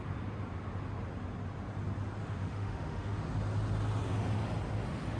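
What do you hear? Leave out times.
City road traffic: a steady rumble of cars and buses, with individual vehicles passing.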